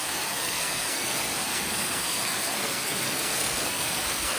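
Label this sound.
stream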